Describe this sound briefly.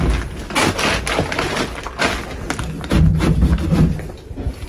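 Irregular rustling, scraping and knocking of someone searching through kitchen drawers.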